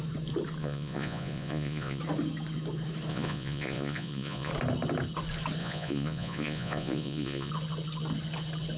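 Electric bow-mount trolling motor humming steadily, with small ticks and light water sounds on the boat, and a sharp knock about four and a half seconds in.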